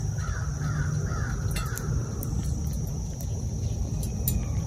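Wood fire burning in a Solo Stove Lite under a pot: a steady low rush with small scattered crackles. Between about half a second and two seconds in, a bird gives four quick crow-like caws.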